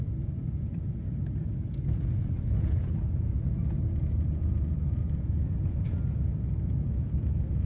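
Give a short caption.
Boeing 777 cabin noise during landing: a steady low rumble of jet engines and airflow on short final.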